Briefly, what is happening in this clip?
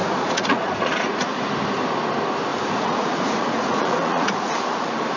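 2008 Volkswagen Passat 1.8 TSI running, a steady car noise with a few sharp clicks scattered through it.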